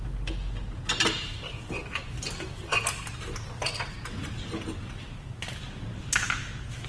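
Hand tools and metal car parts clinking and clanking as parts are taken off the car, with a few sharper metallic knocks spread a second or two apart over a low steady hum.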